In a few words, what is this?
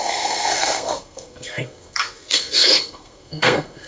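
whipped cream can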